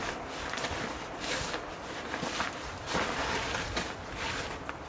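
Footsteps: a person walking with irregular steps, about one a second.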